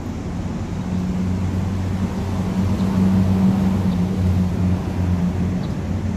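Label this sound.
engine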